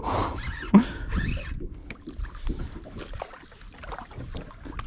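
A hooked fish splashing at the water's surface as it is fought in beside a small fishing boat, with scattered clicks and knocks and a sharp knock about five seconds in.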